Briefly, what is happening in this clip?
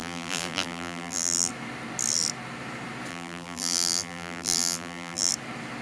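Diver's watch bezel on a Marathon SAR being turned by hand, ratcheting in short runs of quick clicks.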